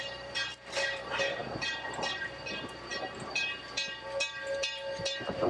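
0-6-0 switcher steam locomotive working under load, its exhaust chuffing in a steady rhythm of about three beats a second, growing louder near the end as the engine passes close.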